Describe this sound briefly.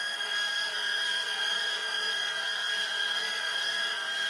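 Makita cordless portable bandsaw starting up and cutting steel with an 8–10 teeth-per-inch blade.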